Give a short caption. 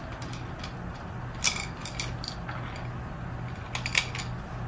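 Small 3D-printed plastic parts handled and snapped together as tentacles are fitted onto gears and the gears pressed into a plastic plate: scattered light clicks.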